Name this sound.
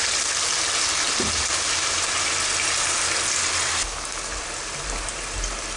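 frying food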